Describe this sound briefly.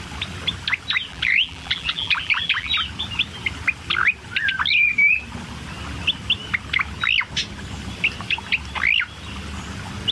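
Cucak koreng songbird singing: quick, sharp chirps and short whistled notes.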